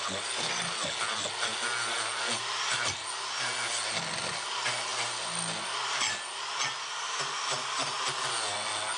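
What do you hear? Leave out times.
Hand-held electric power tool cutting into a wooden log. The motor's whine rises and falls as the load changes.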